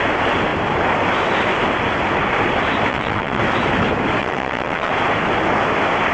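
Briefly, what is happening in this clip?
Steady rush of wind buffeting the microphone, mixed with sea water washing past the hull of a moving passenger ferry.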